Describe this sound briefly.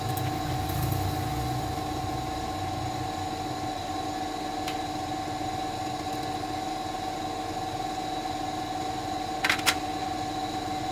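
A steady machine hum with several fixed tones.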